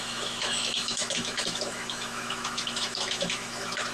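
Typing on a computer keyboard: a run of irregular keystroke clicks as a short phrase is typed.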